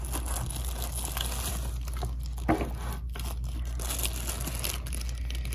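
Thin plastic bag crinkling and rustling as a model locomotive is unwrapped by hand, with small irregular crackles throughout.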